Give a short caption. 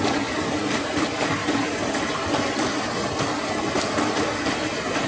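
Steady rush of flowing river water, with faint small clicks scattered through it.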